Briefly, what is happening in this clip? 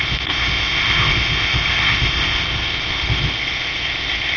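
Skis sliding down a groomed snow piste.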